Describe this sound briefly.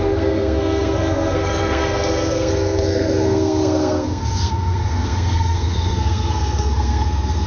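Crossing bell ringing steadily.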